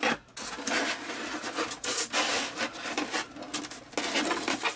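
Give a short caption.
Foam base of a model ski slope being handled and shifted.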